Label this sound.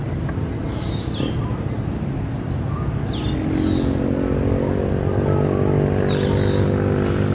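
animal chirps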